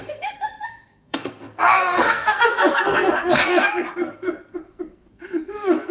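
A sharp snap from the Pie Face game's spring-loaded hand flipping up, then loud laughter from about one and a half seconds in, pulsing at about four laughs a second.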